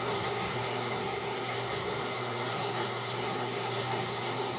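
Metal lathe running steadily at a slow spindle speed of about 70 RPM while its internal threading tool takes a light skim pass in a titanium tube; the motor and gear train give an even hum with several steady whining tones.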